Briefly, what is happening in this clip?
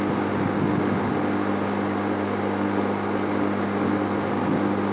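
Steady low hum over a constant hiss. Neither the hum nor the hiss changes, and no animal call stands out.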